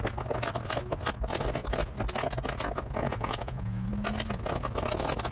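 Irregular light clicks, taps and rustling from hands working vinyl siding panels.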